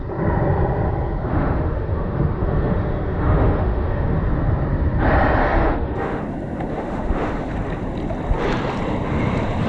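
Seawater sloshing and slapping against a GoPro held at the ocean surface, with wind buffeting the microphone and waves breaking. The sound comes in uneven rushes, with a louder, brighter rush of water about five and a half seconds in.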